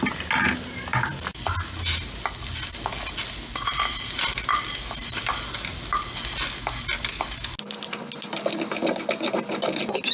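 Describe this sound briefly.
Chopped ginger, garlic, peppercorns and cumin seeds frying in a pan, sizzling while a wooden spoon stirs and knocks against the pan.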